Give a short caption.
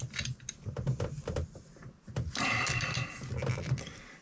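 Metal tools clicking and clinking on a brass fitting in irregular short knocks, as tongue-and-groove pliers and a wrench tighten a braided faucet supply hose onto its connector.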